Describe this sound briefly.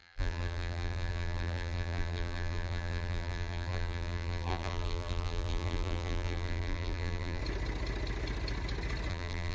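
Massey Ferguson tractor engine running steadily under load while it drags an aviary on a chain.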